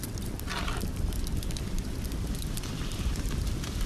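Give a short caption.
Wood fire crackling.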